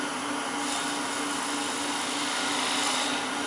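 Wood lathe running while a spindle gouge cuts the face of a small spinning wood blank, the flat shoulder for the chuck jaws: a steady hiss of the cut over a steady hum. The hiss grows brighter about half a second in and again near the end.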